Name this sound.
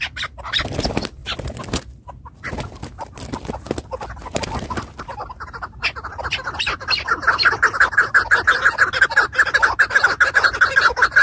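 chukar partridge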